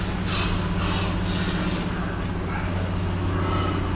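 Steady low hum, with a soft hiss in the first two seconds.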